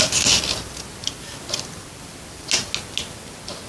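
Light hand-handling sounds of a paper sticker and a flexible fridge magnet being pressed together: a few short paper clicks and rustles, two near the start and three quick sharp ticks a little under three seconds in.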